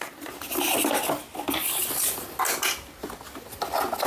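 Heavy power tools, among them red Hilti chipping and demolition hammers, knocking and clattering against each other in irregular clanks as they are shifted and lifted from a pile.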